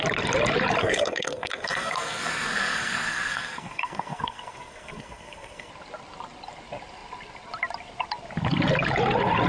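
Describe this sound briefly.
Scuba diver breathing through a regulator underwater.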